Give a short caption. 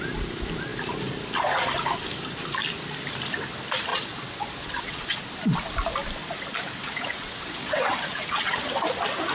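Pond water sloshing in scattered short splashes as people wade chest-deep and work a fishing net, over a steady high-pitched insect drone.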